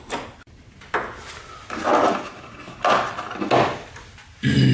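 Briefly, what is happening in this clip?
A metal mounting bracket being worked into place behind plastic engine-bay trim: irregular scrapes and rubs with a few sharp knocks.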